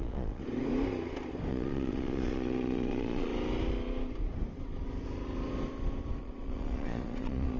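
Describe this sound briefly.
Yamaha Ténéré 700's parallel-twin engine accelerating away from a stop.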